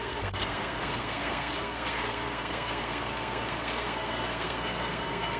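Pencil writing on a sheet of paper: faint, irregular scratchy strokes starting about half a second in, over a steady low room hum.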